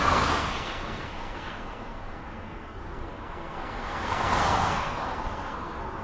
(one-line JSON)
{"title": "Ringaudai, Lithuania - Highway traffic, side rails", "date": "2020-03-19 20:00:00", "description": "Composite stereo field and dual contact microphone recording of highway traffic. Contact microphones capture droning and reverberating side rails, as the cars and trucks are passing by. Recorded with ZOOM H5.", "latitude": "54.88", "longitude": "23.82", "altitude": "74", "timezone": "Europe/Vilnius"}